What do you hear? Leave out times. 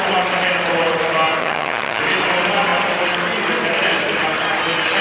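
Steady crowd noise filling a large athletics stadium.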